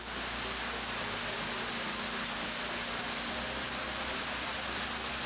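Steady rushing of water at fish-farm tanks, with the steady hum of the farm's pump motors underneath.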